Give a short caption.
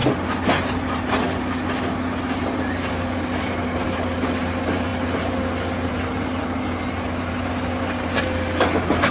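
A converted Komatsu PC 200 excavator's engine idles steadily.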